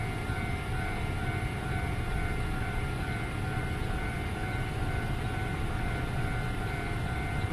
Beside railroad tracks, Traffic Sound, In the railway level crossing, Trains traveling through